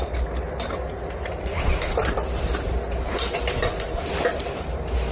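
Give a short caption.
A dog eating from a stainless-steel bowl: irregular clinks and rattles as its muzzle and the food knock against the metal.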